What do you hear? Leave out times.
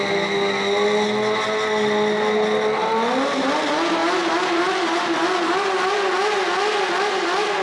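Sportbike engine held at high revs in one long, steady high-pitched drone while the bike spins the rear tyre around a standing person.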